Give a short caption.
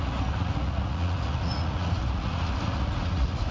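Tracked mobile jaw crusher and its diesel engine running steadily.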